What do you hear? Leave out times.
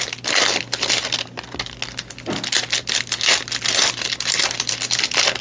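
Trading-card pack wrappers (2023 Prizm Draft Picks) being torn open and crinkled by hand, in irregular bursts of crackling.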